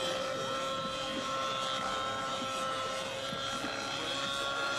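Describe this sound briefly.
Align T-Rex 700 nitro RC helicopter's two-stroke glow engine and rotors running at high head speed in 3D flight.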